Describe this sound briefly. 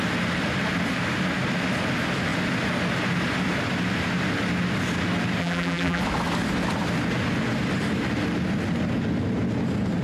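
Cabin noise beside the wing of a Boeing 787-8 rolling fast along the runway.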